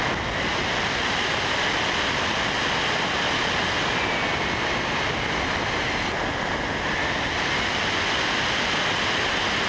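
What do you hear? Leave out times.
Steady rushing wind noise from an RC airplane in flight, heard through a camera mounted on board, with a thin high motor whine that glides up and down in pitch several times as the throttle changes.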